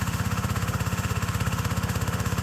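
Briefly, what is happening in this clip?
Single-cylinder diesel engine of a two-wheel hand tractor running steadily under load as it plows wet paddy mud on iron cage wheels.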